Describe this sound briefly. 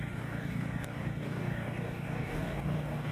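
Diesel engine of a tracked armoured vehicle running as it drives, a steady low drone that shifts in pitch a few times as the engine speed changes.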